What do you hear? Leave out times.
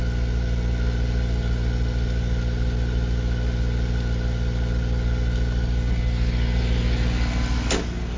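Semi-truck's diesel engine idling steadily.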